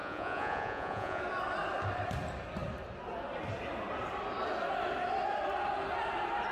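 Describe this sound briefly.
Futsal ball being kicked and thudding on a hardwood gym floor amid the voices of players and spectators, echoing in a large gymnasium.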